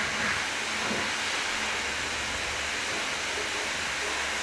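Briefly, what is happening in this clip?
Pressure washer spraying water onto a car: a steady, unbroken hiss.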